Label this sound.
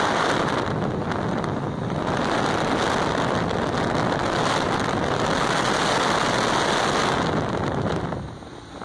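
wind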